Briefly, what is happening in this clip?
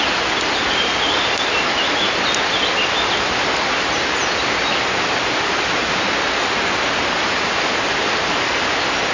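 Steady outdoor background hiss with no voices.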